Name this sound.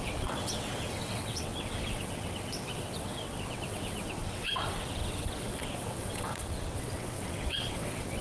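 birds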